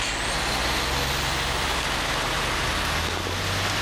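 Fire engine pumper pulling away at low speed, its engine running with a steady low drone, while laying supply hose from its hose bed.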